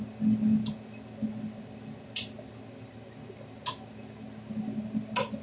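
Stafix M36R electric fence energizer pulsing under a 150-ohm resistor load: four sharp clicks about one and a half seconds apart, over a faint low hum.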